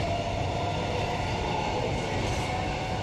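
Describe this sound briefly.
Queensland Rail EMU electric train with ASEA traction equipment, heard from inside the passenger car while running: a steady rumble of wheels on track under a motor whine that rises slowly in pitch as the train gathers speed.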